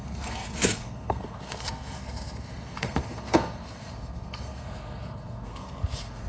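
Handling noise of model-kit contents: the cellophane bag of plastic sprues crinkling as it is moved, then paper sheets sliding and shuffling on a cutting mat. A few sharp clicks and taps come through, the loudest about half a second in and near the middle.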